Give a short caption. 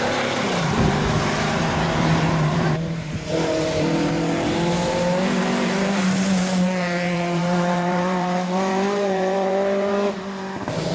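Rally cars on a wet tarmac road passing one after another, engines revving up and dropping back through the corners over the hiss of tyres on water. The sound breaks off sharply a few times between passes.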